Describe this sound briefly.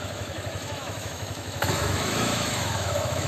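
Motorcycle engine running at low speed, with indistinct voices in the background.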